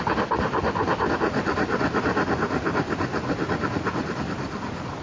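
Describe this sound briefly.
Black pencil scratching rapidly back and forth on paper, shading a dark area with dense strokes. It comes in several bouts broken by short pauses.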